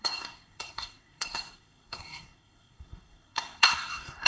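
Stainless-steel kitchen utensils clinking against each other and a plate: a string of separate short clinks, with a louder clatter near the end.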